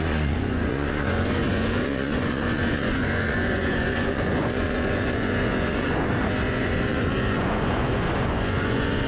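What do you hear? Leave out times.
Can-Am Renegade XMR 1000's V-twin engine running on the move, its pitch rising and falling as the throttle is opened and eased.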